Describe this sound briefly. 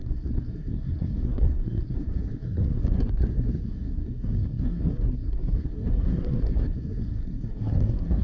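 Wind buffeting the microphone of a motorcycle riding at highway speed, a loud steady rumble, with the motorcycle's engine and tyre noise underneath.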